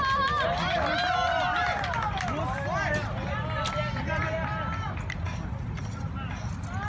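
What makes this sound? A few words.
voices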